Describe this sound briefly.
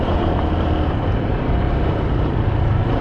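Honda XR250 Baja's single-cylinder four-stroke engine under way on a gravel road, heard from the bike itself.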